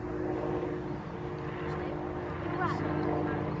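A steady engine drone running in the background, its pitch shifting slightly a little before three seconds in.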